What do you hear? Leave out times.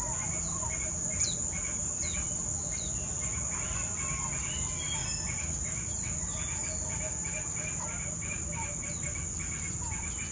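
Evening outdoor ambience: a steady high-pitched insect drone with birds chirping and calling in short repeated notes, over a low, steady background rumble.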